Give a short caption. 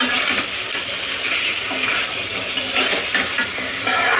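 Duck meat and potato pieces sizzling in oil and spice paste in a pan while a spatula stirs and scrapes through them, with several sharp clicks of the spatula against the pan. This is the bhuna stage, the meat stirred steadily so the masala does not stick to the bottom.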